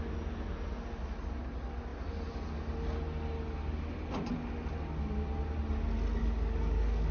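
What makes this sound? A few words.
excavator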